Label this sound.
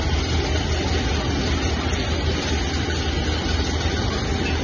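ambient noise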